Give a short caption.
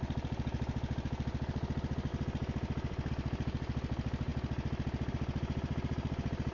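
Craftsman LT1000 lawn tractor's engine idling at minimum throttle, about 1,600–1,700 RPM, on a newly fitted carburettor, its idle set as low as it will go without stalling. The engine note is steady, with an even, rapid firing pulse.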